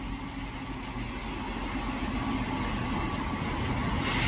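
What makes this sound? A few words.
freight train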